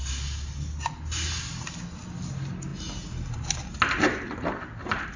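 Scattered light clicks and handling rustle as a wired circuit board is pushed back into its extruded aluminium case.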